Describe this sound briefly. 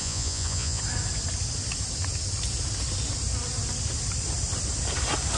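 Steady high-pitched drone of insects calling in the forest.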